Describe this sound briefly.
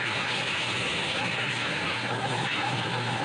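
Compressed air blowing through a truck's air filter to clear out the dust.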